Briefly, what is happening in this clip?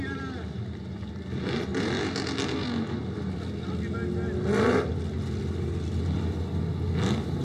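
V8 American Saloon stock car's engine running steadily at low revs on a slow lap, with voices talking over it and a few brief sharp sounds standing out.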